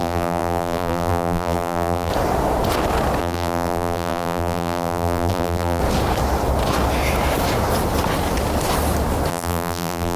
in the night. steps on the stoney footway
a rehearsal of a traditional brass ensemble recorded thru a window outside in the cold winter
soundmap nrw - social ambiences and topographic field recordings
hellweg, bretenbachgelände